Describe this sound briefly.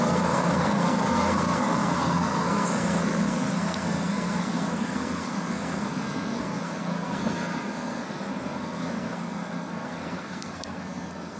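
Voyager diesel multiple unit running on the line.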